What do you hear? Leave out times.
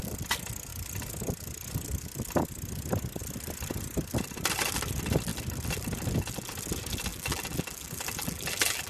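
A bicycle ridden along an asphalt path: a steady rumble of tyres on the road surface, with constant small rattles and knocks from the bike's fittings.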